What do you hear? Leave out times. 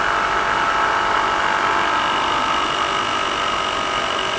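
A 50-year-old Johnson 2 hp Seahorse two-stroke outboard running steadily with an even whine, pushing the canoe along.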